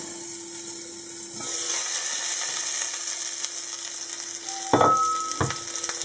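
Wollwürste, skinless Bavarian sausages, sizzling as they fry in oil in a pan. The sizzle grows louder about one and a half seconds in, as the glass lid is lifted off. A clink with a short ring comes about five seconds in.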